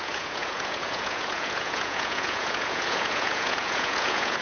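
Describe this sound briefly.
Theatre audience applauding.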